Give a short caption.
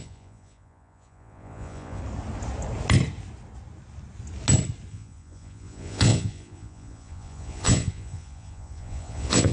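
Sledgehammer striking a metal splitting grenade (cone-shaped splitting wedge) driven into an ash log: seven sharp, ringing clinks.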